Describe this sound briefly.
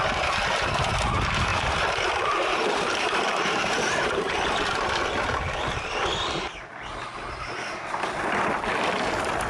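Arrma Infraction 3S BLX 1/8-scale RC car running flat out on loose dirt and gravel. Its 3660 brushless motor whines, and its tyres scrabble and scrape over the gravel. The sound surges and falls away as the throttle is worked, dipping briefly a couple of times.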